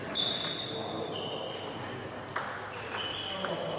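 Table tennis balls bouncing and striking in a large sports hall: several short, high, ringing pings, the loudest about a third of a second in, and a sharp knock about two and a half seconds in, over a murmur of voices.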